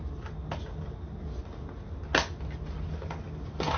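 Paperboard product box handled and opened by hand: light ticks and taps, with a sharp click about two and a half seconds in and another near the end.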